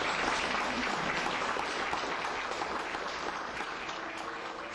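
Audience applauding, a dense steady clapping that slowly fades.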